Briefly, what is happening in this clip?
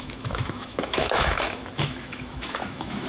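Trading-card pack wrappers and shrink-wrap crinkling and tearing in the hands as packs are pulled from the box and opened: irregular crackles and rustles with no steady rhythm.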